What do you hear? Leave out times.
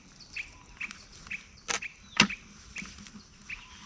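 Rustling of dry grass and nylon netting as hoop nets and rope are handled, with a few sharp knocks.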